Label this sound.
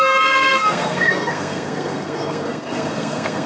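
horn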